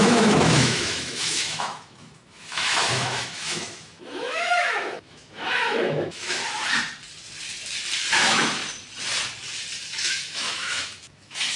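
Packaging being handled and unpacked: a series of rustling, sliding scrapes, about one every second or two.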